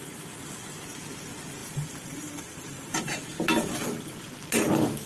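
Brinjal (eggplant) pieces sizzling gently in oil in a kadai over a low flame. In the second half a metal spatula scrapes and stirs them against the pan three times.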